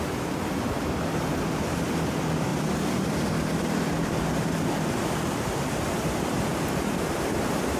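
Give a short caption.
Ocean surf and wind.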